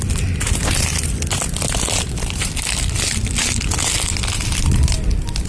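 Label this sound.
crinkling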